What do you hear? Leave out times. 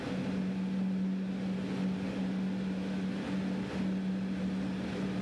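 Sanriku Railway diesel railcar running at speed, heard from inside the cab: a steady engine drone with a constant low hum under the rush of wheel and rail noise, closed in by a tunnel.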